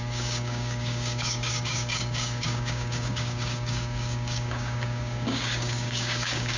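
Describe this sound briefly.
Bristle brush spreading varnish on a wooden half-hull model: soft, irregular rubbing brush strokes, over a low steady hum.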